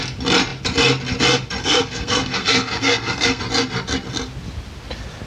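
Farrier's rasp filing the sharp back edge of a hickory board bow, rounding over the corner in quick, even strokes about three a second. The rasping stops shortly before the end.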